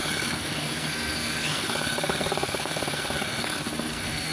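Electric drill running steadily, spinning a fabricated crank pulley past a Cummins crankshaft sensor. A fast, even rattle comes in for about a second near the middle.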